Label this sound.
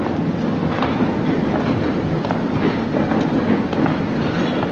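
steam train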